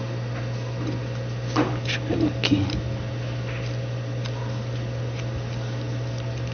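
Plastic pry card scraping and clicking against a phone's frame as it separates the glued front panel, a few short scrapes about one and a half to two and a half seconds in and once more near the end, over a steady low hum.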